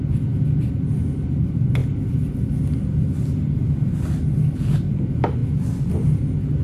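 A few light clicks and scrapes of a metal pick working old, rotten seals off a car lift cylinder's piston, with a steady low hum beneath.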